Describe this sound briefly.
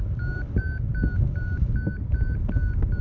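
Paragliding variometer beeping, its pitch rising and falling as the climb rate changes: climb tones, the sign of the glider rising in lift. Steady wind rumbles on the microphone throughout.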